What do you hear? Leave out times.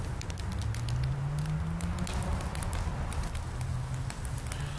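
Wood bonfire burning: a steady low rumble with scattered crackles and sharp pops.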